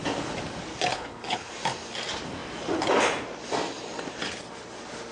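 Filleting knife cutting and scraping along a sea bass's backbone while the fish is handled on a plastic cutting board: a string of short scrapes and knocks, the loudest a little past the middle.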